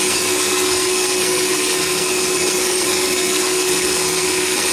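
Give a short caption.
Chinese mini lathe running in low gear at about 400 RPM, driving a 10 mm four-flute HSS end mill through a 10 thou cut in 316 stainless steel: a steady whine from the motor and gearing over the sound of the cut. The set-up is cutting well and is rigid, with no movement in the milling slide.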